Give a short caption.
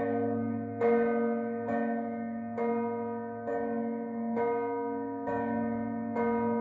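Six church bells ringing a Maltese festa peal, the mota ta' l-għeluq that marks the close of a parish feast.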